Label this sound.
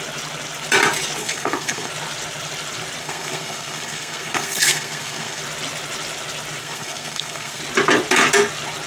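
frying pan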